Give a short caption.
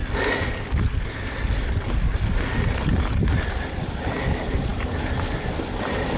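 Mountain bike rolling along a dirt trail.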